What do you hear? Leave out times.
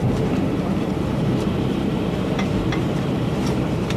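A KiHa 185 series diesel railcar running at speed, heard from inside the passenger cabin: a steady drone of the diesel engine and wheels on the rails, with scattered clicks from rail joints.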